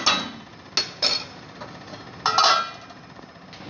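Metal utensils knocking against a steel cooking pot: a few sharp taps in the first second and a half, then a louder clank about two and a half seconds in that rings briefly, as a lid is set on the pot.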